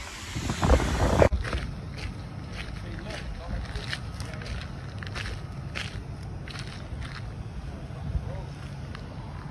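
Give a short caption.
Wind buffeting the microphone over the faint sound of off-road vehicle engines.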